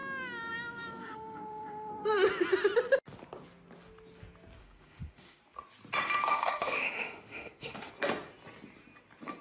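A cat giving one long drawn-out meow of about three seconds that slowly falls in pitch, then a loud quick run of short wavering yowls. Later comes a noisier stretch with a few knocks.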